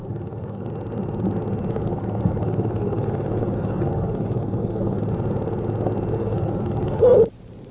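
Steady mechanical running noise with a low hum and a fast, even flutter. A short, loud, pitched sound like a brief voice cuts in near the end.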